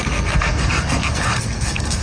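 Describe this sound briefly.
American Bully chewing raw beef organ meat, with wet, irregular smacking and clicking as the jaws work and breathing between bites.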